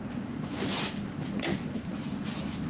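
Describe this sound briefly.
Sharp knocks and clunks from the rear door of a pickup truck camper being opened and handled as someone steps up onto the back of the truck.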